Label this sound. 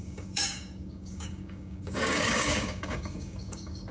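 ladle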